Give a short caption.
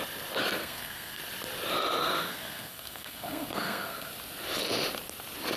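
A person breathing and sniffing close to the microphone: about six short, irregular breaths.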